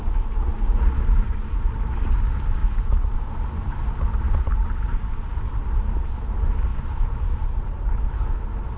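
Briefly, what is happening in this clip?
Wind buffeting a helmet-mounted camera's microphone during a snowboard descent: a loud, steady, deep rumble with a rushing hiss on top.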